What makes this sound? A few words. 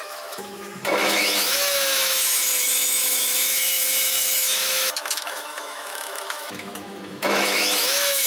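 table saw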